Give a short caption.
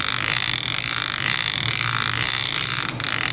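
Daiwa 2021 Zillion SV TW baitcasting reel's drag clicker sounding as the spool slips against the drag: a rapid, even run of clicks merging into a buzz.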